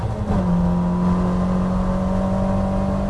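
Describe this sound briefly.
Onboard sound of a Caterham Roadsport's Ford Sigma four-cylinder engine running hard at high revs, over wind and road rumble.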